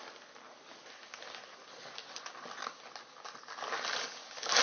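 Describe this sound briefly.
Irregular rustling and crinkling as a toddler's hands rummage in a canvas tote bag, the fabric and the plastic wipe and diaper packets inside it being pulled about.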